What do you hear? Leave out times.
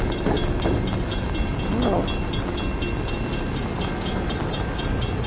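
Freight train of CSX coal hopper cars rolling past: a steady rumble with a rhythmic clicking of the wheels.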